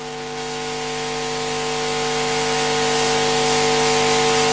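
Steady electrical mains hum with a hiss under it, growing slowly louder.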